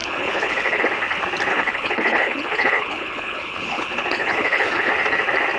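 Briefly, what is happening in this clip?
A frog chorus: short calls repeated in clusters over a steady high drone.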